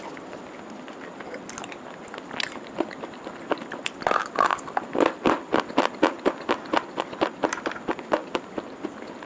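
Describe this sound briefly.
Biting and chewing of white chalk sticks coated in wet clay paste.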